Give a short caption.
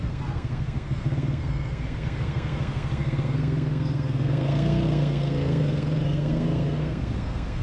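Road traffic: a steady motor-vehicle engine hum.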